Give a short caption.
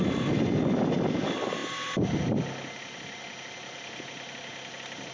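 LS MT125 compact diesel tractor running steadily while it works its front-loader forks.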